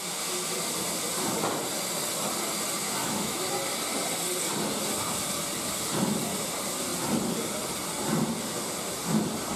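L&YR Aspinall class 27 0-6-0 steam locomotive No. 12322 pulling away with its train, with a steady hiss of steam. Its exhaust chuffs begin about one and a half seconds in, roughly one a second, and quicken as it gathers speed.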